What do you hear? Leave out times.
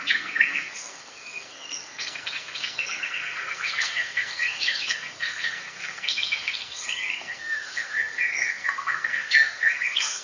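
Birds chirping and calling in forest.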